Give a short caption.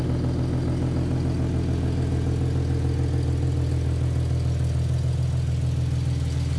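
Infiniti Q50's engine idling right after a cold start, heard at the exhaust tips.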